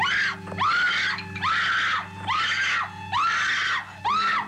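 A woman screaming in terror, a string of short screams in quick succession, each rising sharply and holding before breaking off, over a low steady drone.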